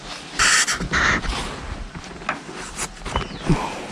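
Hand work on a car's plastic interior trim: two short harsh rasping sounds about a second in, then scattered sharp clicks and knocks as the trim and its retaining pins are worked loose.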